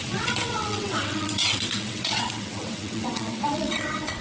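Metal tongs clacking against a frying pan as fried fish are lifted out of the oil, with a cluster of sharp clicks about halfway through.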